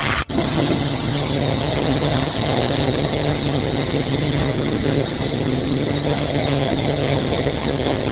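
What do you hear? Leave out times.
Running noise heard from inside a carriage of the diesel-hauled Blue Train: a steady rumble of the train on the track, mixed with wind from the open window.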